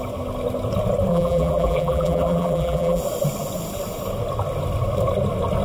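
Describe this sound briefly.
Scuba divers breathing through regulators, heard underwater: a steady low rumble of water and bubbles.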